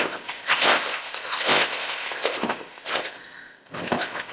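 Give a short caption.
A string of irregular rustles and light knocks as groceries and shopping bags are handled on a kitchen counter.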